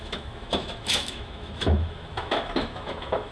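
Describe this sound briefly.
Pump bolts on a 46RE (A518) automatic transmission being run out with a ratchet: scattered bursts of tool noise.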